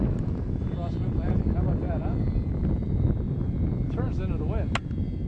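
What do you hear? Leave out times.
Wind rumbling on the microphone, with the electric motor and propeller of a radio-controlled E-flite Apprentice trainer plane whining faintly in flight.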